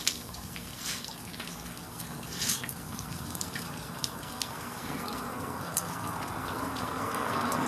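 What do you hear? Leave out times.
Bay leaves being sorted by hand on a mesh drying screen: scattered light clicks and rustles as leaves are picked up and dropped.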